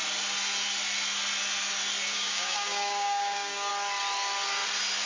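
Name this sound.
drill wire brush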